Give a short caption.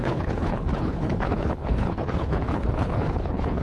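Wind buffeting the microphone on an exposed mountain ridge: a loud, steady rumbling noise that never lets up.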